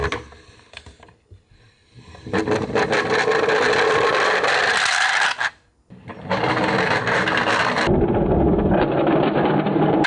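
Plastic wheels of a Playmobil toy garbage truck rolling on wooden boards, with a rumbling, rattling noise. A short knock comes just after the start, then two long runs of rolling of about three and four seconds.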